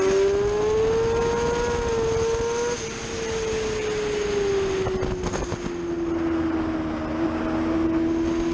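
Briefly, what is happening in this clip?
Onboard sound of a sport motorcycle's engine at track speed over steady wind rush.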